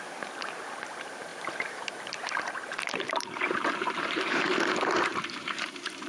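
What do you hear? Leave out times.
Water heard through a waterproof camera's microphone as it moves underwater: a muffled wash scattered with many fine crackling clicks.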